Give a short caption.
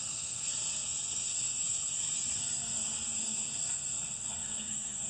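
Steady, high-pitched chorus of insects chirring in the background.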